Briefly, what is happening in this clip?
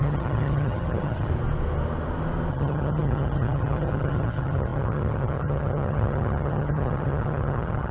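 Steady engine and road noise heard from inside a moving car, a low rumble with a constant hum.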